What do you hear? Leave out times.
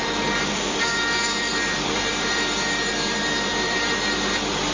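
Router on a Torque Workcentre cutting a recess into a wooden sushi board, over the steady hum of a dust extractor.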